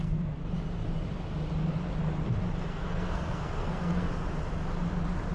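An engine running steadily: a constant low hum over a rushing background noise.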